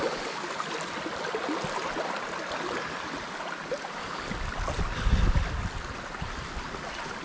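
Shallow creek water running fast over riffles, a steady rushing. A low rumble joins it about halfway through, loudest about five seconds in.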